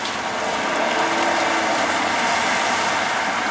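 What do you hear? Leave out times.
Rain falling steadily, with scattered faint drop ticks.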